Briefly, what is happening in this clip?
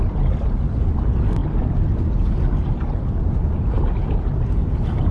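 Kayak paddle strokes splashing and water lapping at the hull, under heavy wind rumble on the action camera's microphone.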